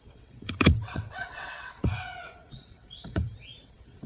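A rooster crowing once, a call of about a second and a half, with a few dull thumps around it, the loudest just before the crow. A couple of short high chirps follow near the end.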